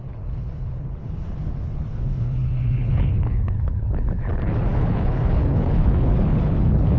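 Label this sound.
wind noise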